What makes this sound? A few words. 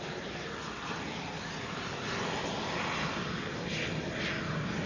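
jet engine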